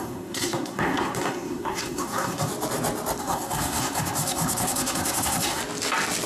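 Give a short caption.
Pointed tool scratching through a layer of oil pastel on paper (sgraffito), faint quick strokes in short runs.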